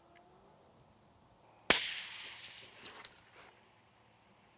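A single shot from a suppressed Ruger Precision Rifle in 6.5 Creedmoor about two seconds in: a sharp crack followed by a rolling echo that dies away over about a second. A few fainter clicks follow about a second later.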